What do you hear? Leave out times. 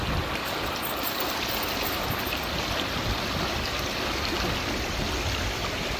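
Shallow creek water rushing and burbling over rocks in a riffle: a steady, unbroken water noise.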